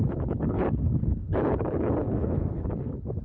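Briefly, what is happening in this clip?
Wind buffeting an outdoor camera microphone.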